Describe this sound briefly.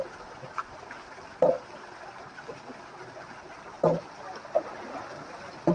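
Water splashing: about five sharp, irregularly spaced slaps on the water over a steady background wash of noise.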